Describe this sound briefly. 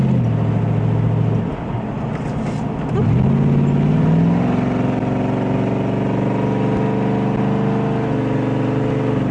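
Dodge Charger's 400 Magnum big-block V8 heard from inside the car under hard driving.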